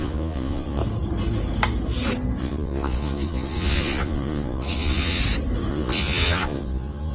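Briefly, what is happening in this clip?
Wooden knife tool scraping the wet clay at the foot of a small pot on a spinning electric potter's wheel, in several short scraping strokes, while the clay is cleaned up and compressed. Under it the wheel's steady low hum.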